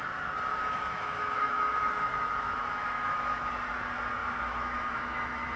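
Recorded Eurostar sounds played from a model's DCC sound chip: a steady hiss of carriage air conditioning with a thin, high, held squeal of wheel flanges on a curve, and a lower hum joining about halfway.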